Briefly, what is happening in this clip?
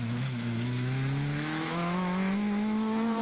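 Peugeot 306 rally car engine accelerating hard.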